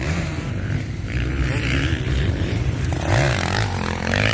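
Several motocross motorcycle engines running and revving at once, their pitch rising and falling with the throttle, one swelling up and dropping back sharply about three and a half seconds in.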